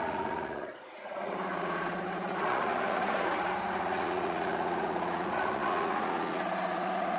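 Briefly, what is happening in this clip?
Four-head automatic stone calibrating machine running: its head motors hum steadily under a rough grinding noise as stone slabs pass beneath the abrasive heads.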